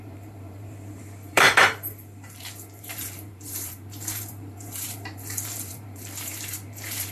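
A sharp clack of a utensil against the pan about one and a half seconds in, then a wooden spatula scraping and stirring mashed potato and grated cheese stuffing in a nonstick pan, in short strokes about twice a second.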